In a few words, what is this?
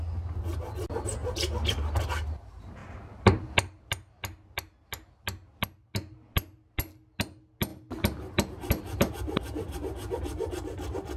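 hacksaw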